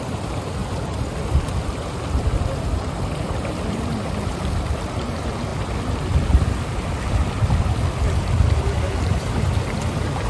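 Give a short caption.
Small mountain stream rushing over stones, heard close up as it is crossed.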